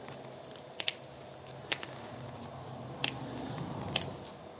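Small scissors picking and snipping at the starched layers of a machine-made linen button: about five short, sharp clicks at irregular intervals.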